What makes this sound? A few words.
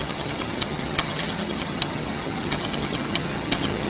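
touchscreen tapping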